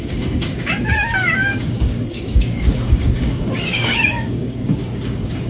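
A cat meowing twice, two short wavering cries about three seconds apart, over a low steady hum.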